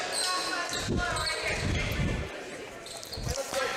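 A volleyball bounced a few times on a hardwood gym floor before a serve, dull thuds in a large hall, the clearest about a second in.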